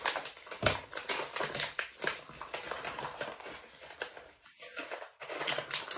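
Clear plastic bag crinkling and small plastic accessories clicking together as they are packed into it by hand: a run of irregular rustles and light clicks, easing off briefly about four and a half seconds in.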